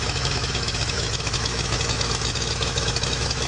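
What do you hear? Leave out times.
1995 Mercury Tracker 60 two-stroke three-cylinder outboard, cowling off, running steadily at idle.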